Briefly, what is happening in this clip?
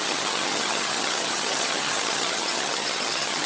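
Steady rushing of a fast-flowing river current, an even hiss with no breaks.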